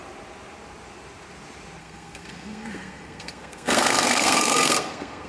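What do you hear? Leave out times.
Assembly-line air-tool noise.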